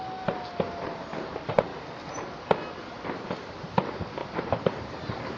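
Fireworks going off overhead: sharp bangs and crackles at irregular intervals, several a second at times, with a steady whistling tone that fades out about one and a half seconds in.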